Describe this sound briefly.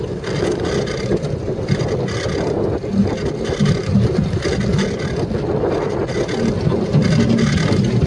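Bicycle rolling over hard-packed desert dust, heard from a camera mounted on the bike: a steady rumble and scraping of the tyres, with a fast rattle from the bike and mount.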